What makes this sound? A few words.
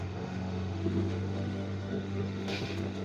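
sewing machine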